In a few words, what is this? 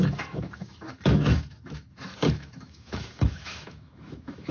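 thumps on desk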